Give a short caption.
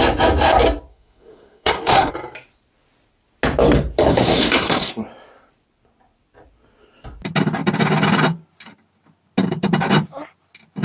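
Metal being worked by tool on a small part for a rifle's peep sight: several short bursts of scraping.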